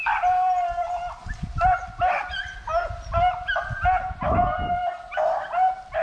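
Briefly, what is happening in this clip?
Rabbit hounds baying while trailing a rabbit.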